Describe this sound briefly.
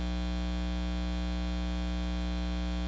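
Steady electrical mains hum and buzz, several fixed tones over a hiss: interference in the recording that drowns out everything else.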